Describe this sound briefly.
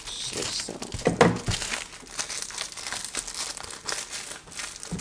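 Plastic packaging crinkling and rustling as it is handled and opened.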